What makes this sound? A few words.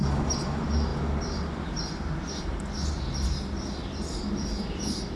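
animal chirp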